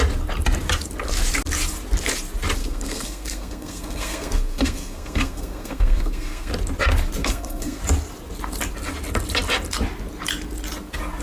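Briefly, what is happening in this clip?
Close-miked eating sounds: wet chewing and lip-smacking on handfuls of rice and meat eaten by hand, with fingers squishing and mixing rice on the tray, many irregular smacks and clicks over a faint steady hum.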